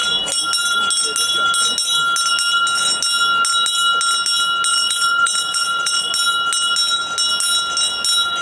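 A bell rung rapidly and continuously, several strokes a second over a steady ringing tone; it cuts off suddenly near the end.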